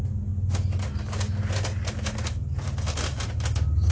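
Quick, irregular clicking and clattering as hands work on the bare metal back chassis of a flat-screen TV, over a steady low hum.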